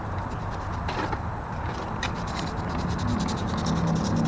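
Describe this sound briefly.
Hand brush scrubbing grime off an engine block: a continuous scraping rub, with a few light knocks.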